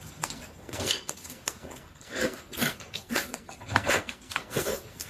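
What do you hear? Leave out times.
Close-up mouth sounds of eating stuffed flatbread: chewing and wet lip smacks, many short irregular smacks and clicks in quick succession.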